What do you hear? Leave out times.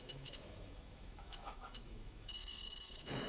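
Geiger counter with an SBM-20 tube giving short, irregular high-pitched beeps, one per detected count.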